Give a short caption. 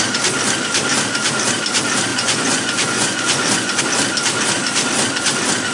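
Dakiou HBJ-D800 paper carton erecting machine running at speed as it folds and glues carton blanks: a fast, steady mechanical clatter.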